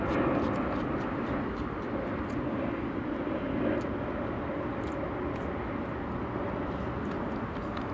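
A steady distant engine drone that slowly eases off, with faint scattered clicks of eating.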